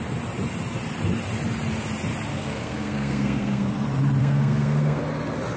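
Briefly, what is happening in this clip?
A car driving close past a moving bicycle.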